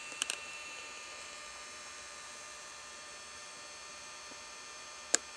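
Steady electrical hum with a faint high whine made of many thin tones, broken by a few sharp clicks: two or three close together about half a second in and a louder single click near the end.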